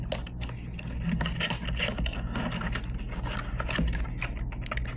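A sunscreen tube being pushed back into its tight cardboard box: cardboard scraping and rustling, with many small clicks.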